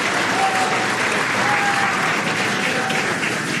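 A crowd applauding and cheering, a steady wash of clapping with a few voices rising over it, celebrating the capsule's successful splashdown.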